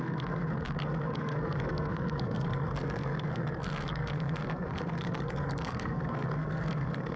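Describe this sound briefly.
Steady wind rushing over the microphone of a camera mounted on a road bicycle riding at about 16 mph, with a constant low hum and scattered clicks and rattles from road vibration.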